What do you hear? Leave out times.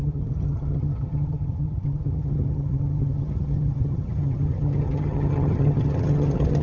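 Automatic car wash heard from inside the car cabin: rotating brushes and cloth strips scrubbing over the body and water spraying on the glass, a steady loud rumble with hiss.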